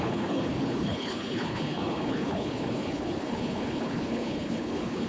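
Hydraulic metal bale breaker running, a steady mechanical noise without rhythm. Near the end a steady hum with a few tones comes in and gets louder.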